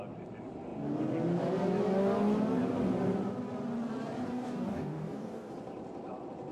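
A field of Formula Renault 2.0 single-seaters accelerating together, their 2.0-litre four-cylinder engines climbing in pitch from about half a second in. The engines run over a steady hiss of tyres throwing spray off the wet track.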